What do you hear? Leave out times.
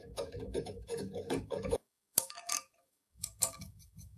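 Rapid metal ticking and clicking from a hand-cranked grinder's crank handle and arm being worked.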